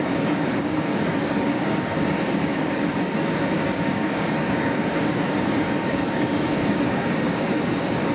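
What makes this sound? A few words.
aircraft engine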